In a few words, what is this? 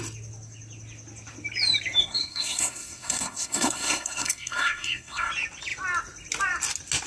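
fish cutting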